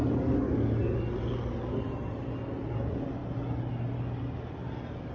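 Heavy diesel engines of a loaded wheeled earthmoving scraper and the bulldozer pushing it from behind, running steadily hard under load as the scraper is shoved through soft mud.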